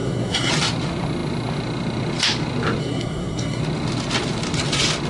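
Adhesive backing being peeled off a strip of perforated foam toe padding: soft crinkling and rustling of paper and foam, with one sharp click about two seconds in.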